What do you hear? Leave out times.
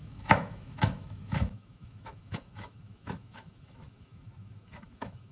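Kitchen preparation sounds: irregular sharp clicks and knocks of utensils and cookware over a low steady hum.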